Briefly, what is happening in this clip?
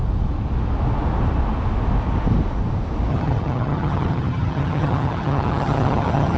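A car driving along a road: steady tyre, road and engine noise, with a continuous low rumble and no sudden events.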